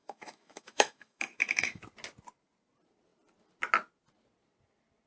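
Plastic lid being worked off a Play-Doh tub: a quick run of small plastic clicks and taps, one sharper click about a second in, then a single short sound near four seconds.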